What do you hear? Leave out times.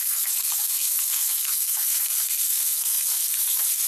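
Flour-coated chicken pieces deep-frying in hot oil in a kadai.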